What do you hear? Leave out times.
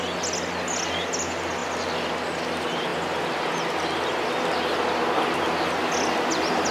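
Many birds chirping in short, high, downward-sweeping calls over a steady outdoor hiss, with the low drone of an approaching diesel railcar engine growing slowly louder.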